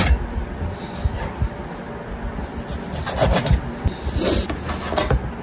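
Kitchen knife slicing through a boiled octopus tentacle on a plastic cutting board: a few separate scraping strokes, with the blade knocking on the board, the sharpest knock near the end.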